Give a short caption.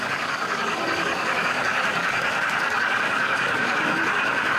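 Model trains running on a layout's track.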